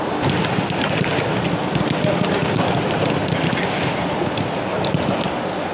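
Footballs being kicked: about a dozen irregular sharp thuds, the loudest about four and a half seconds in, over steady background noise.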